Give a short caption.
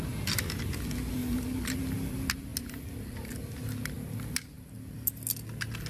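Plastic clicks and snaps, many scattered ones, as a transforming toy robot car's parts are folded and clicked into place by hand, over a steady low rumble.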